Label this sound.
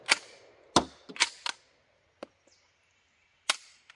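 shotgun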